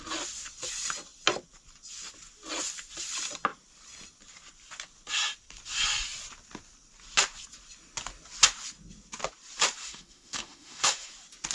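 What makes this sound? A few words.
goat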